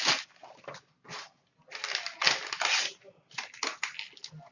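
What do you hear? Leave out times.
Tissue paper crinkling and rustling in several bursts as it is pulled from a small cardboard box. Between the bursts come short taps and clicks of a clear plastic card case being handled.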